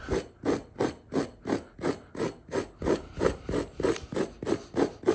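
Metal table fork raked back and forth through carpet pile, about three short scrapes a second, stopping just before the end. The fork is loosening flattened, matted carpet fibres.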